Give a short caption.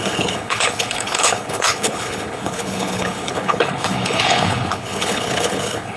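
A chromed bicycle headset part clamped in a steel bench vise being scrubbed clean by hand with wire wool.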